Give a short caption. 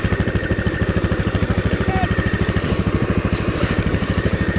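Quad bike (ATV) engine running steadily at low speed, an even rapid chugging with no revving.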